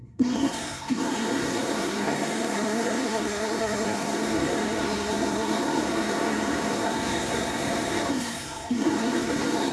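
An electric motor spins up about half a second in and runs with a steady, loud hum. Its speed dips and recovers briefly near the end, and it cuts off suddenly.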